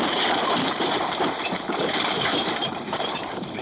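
Dense, steady noise of a volcanic eruption with many small crackles running through it.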